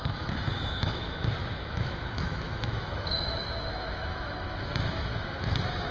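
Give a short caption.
Basketballs bouncing on a hardwood gym floor during a shooting drill, irregular thuds throughout, with occasional short high sneaker squeaks.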